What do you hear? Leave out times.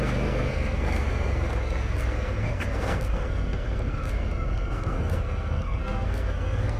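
Honda Africa Twin CRF1000L's parallel-twin engine running steadily as the motorcycle rides over a dirt track, with tyre and wind noise and scattered light knocks from the ride over rough ground.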